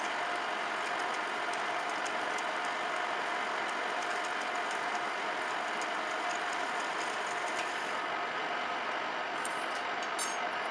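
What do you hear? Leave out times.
Metal lathe running steadily while its tool turns a steel shaft, with the geared whir of the machine, a steady tone and light scattered ticks.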